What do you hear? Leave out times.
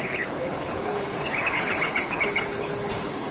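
Red-vented bulbuls chirping.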